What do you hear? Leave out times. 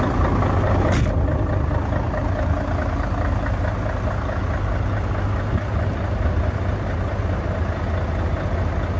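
Mercedes-Benz Actros 2641's V6 diesel engine idling steadily, heard up close in the engine bay.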